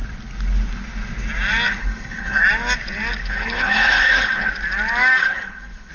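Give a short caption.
Snowmobile engines.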